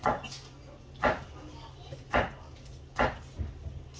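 Small knife slicing through a tomato on a thick wooden chopping block, the blade knocking on the board five times, about once a second.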